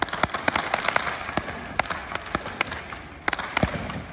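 Fireworks going off: many sharp cracks and pops at irregular intervals over a steady hiss, as skyrockets are launched.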